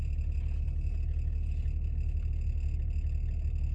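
Car engine running steadily, heard from inside the cabin as a low rumble, with a faint high whine over it.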